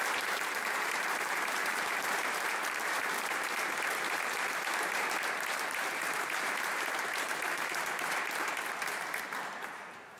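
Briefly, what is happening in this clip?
Audience applauding.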